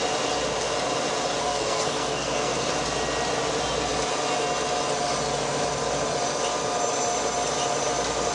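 Purse seiner's diesel engine and deck machinery running steadily during the net haul, a loud continuous hum with several steady tones over a low pulsing rumble.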